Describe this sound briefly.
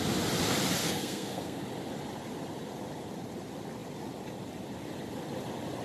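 Sea surf breaking over a rocky shore.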